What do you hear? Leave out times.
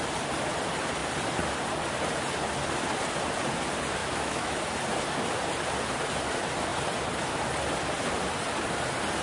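Steady rushing and splashing of water pouring from an inflow pipe into a concrete trout raceway, its tone shifting slightly a couple of times.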